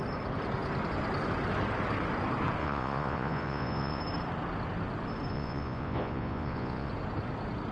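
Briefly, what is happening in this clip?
Steady, loud road traffic noise from a busy street, with buses and trucks passing.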